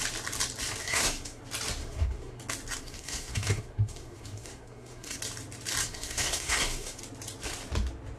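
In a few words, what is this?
card pack wrapper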